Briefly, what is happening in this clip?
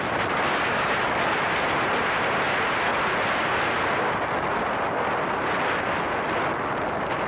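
Strong tropical-storm wind buffeting the microphone over breaking surf: a loud, steady rush of noise.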